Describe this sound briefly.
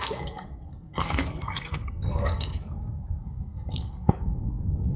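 Water splashing and sloshing in irregular bursts as a hooked smallmouth bass is landed.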